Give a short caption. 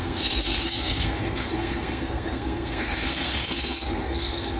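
Marker tip scratching across paper as a robot arm writes letters.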